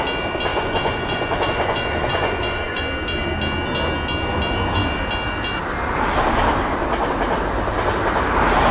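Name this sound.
railroad crossing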